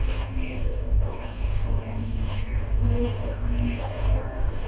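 A hand rubbing and squeezing crumbly maida flour mixed with oil and yogurt against the sides of a steel bowl, half-kneaded bhature dough. Repeated rasping rubbing strokes, about one or two a second, over a steady low hum.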